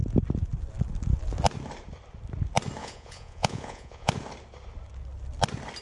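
Handgun shots fired at a practical-shooting stage, five sharp reports spaced about a second apart.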